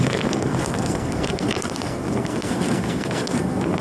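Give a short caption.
A strip of paper being folded and creased by hand: faint crinkling and rustling with a few sharper crackles.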